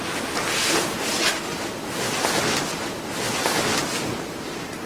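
Towel being rubbed over wet hair: a series of soft cloth swishes and rustles, with a short sharp click right at the end.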